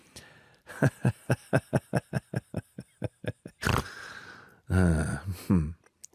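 Kitten lapping milk from a glass bowl: a quick, even run of wet tongue laps, about six a second, with one sharper, louder lap near the middle. About a second later comes a short low grunt.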